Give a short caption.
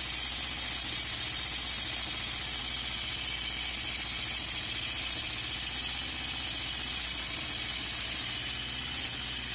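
Old Royal Enfield Bullet single-cylinder pushrod engine idling steadily with its rocker covers off, the exposed rockers and valves clattering as they move. This valve noise is common on these engines.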